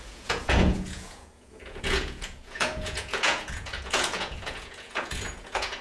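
A series of irregular knocks and clunks, the loudest a single bang under a second in.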